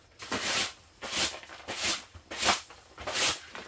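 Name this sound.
broom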